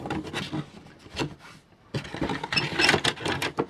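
Cardboard box flaps rustling and loose hard plastic model parts clicking and scraping as they are lifted out of a freshly opened toy box. The sound is a quick run of small clicks and scrapes that goes quieter for a moment around the middle.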